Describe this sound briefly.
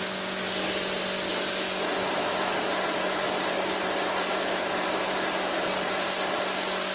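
Pressure washer running: the pump's steady hum under the hiss of the high-pressure jet spraying water onto a mud-caked car's panels and glass.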